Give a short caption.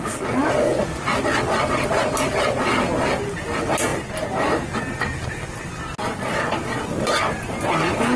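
Metal spoon stirring a pot of black beans in tomato-based cooking sauce, scraping through the thick beans with a few sharp clinks against the side of the pot.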